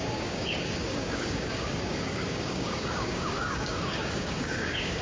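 Outdoor ambience: a steady low rumble with faint, short high chirps scattered through it, a few of them sliding down in pitch about three seconds in.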